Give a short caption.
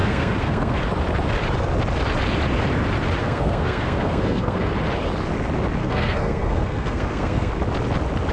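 Wind buffeting the microphone of a moving motorcycle, with the bike's engine and road noise underneath.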